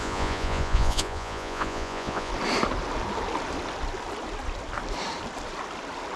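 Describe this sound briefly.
Steady rushing of fast-flowing canal water in the California Aqueduct.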